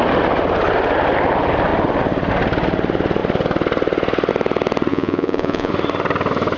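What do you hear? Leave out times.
German Army NH90 twin-turboshaft helicopter flying a display pass, its main rotor beating with a rapid chop over the engine noise. The pitch sweeps up and down several times as it manoeuvres past.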